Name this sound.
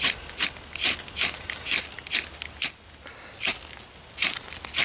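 ferro rod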